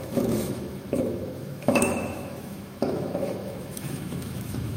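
Side cutters gripping and levering small nails out of a wooden door frame: four faint clicks and scrapes, about a second apart.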